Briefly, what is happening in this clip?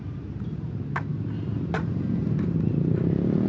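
Skateboard wheels rolling on concrete, with sharp clacks of the board hitting the ground and ledge. The rolling cuts off abruptly a few times.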